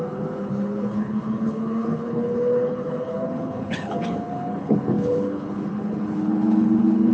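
Siemens Desiro electric multiple unit heard from inside the passenger car: its traction motors whine in several tones that climb slowly in pitch as the train gathers speed, over a steady rumble of wheels on rail. There are two sharp clicks about halfway through.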